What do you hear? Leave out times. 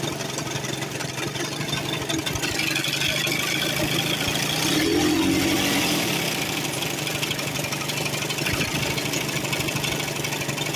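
Outboard motor idling steadily.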